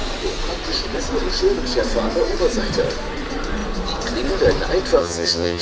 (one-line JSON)
{"title": "cologne, kalk, new construction store - cologne, kalk, new construction store, advertisments", "date": "2010-06-18 19:41:00", "description": "on screen advertisments inside a big store for construction material\nsoundmap nrw - social ambiences and topographic field recordings", "latitude": "50.94", "longitude": "7.00", "altitude": "43", "timezone": "Europe/Berlin"}